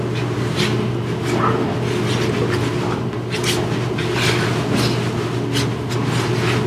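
Clothing and hands rustling with quick hand gestures: the jacket sleeves and hands brushing in short, irregular scratchy swishes about a second apart, over a steady low electrical hum.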